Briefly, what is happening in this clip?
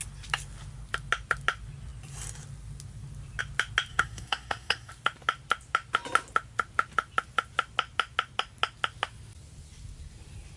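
Steel cleaver chopping garlic on a round wooden chopping board: quick strikes, each with a short metallic ring from the blade. A few short runs come first.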